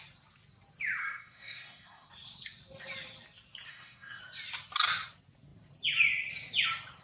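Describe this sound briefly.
Many short high chirps, one after another, each falling in pitch, over a steady high thin tone, with a few sharp clicks.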